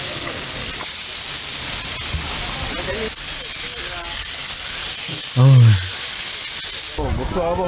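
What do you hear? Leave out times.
Whole fish frying in oil on a flat steel griddle, a steady sizzling hiss.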